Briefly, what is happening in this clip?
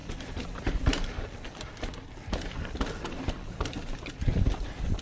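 Mountain bike riding over a rocky trail: the tyres and frame knock and clatter over rocks, with many sharp rattles. Wind buffets the microphone in a heavy rumble that swells and fades.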